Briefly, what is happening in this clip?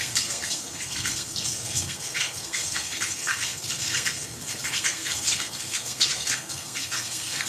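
Steady rain, with many sharp drips and drop splashes striking hard surfaces close by.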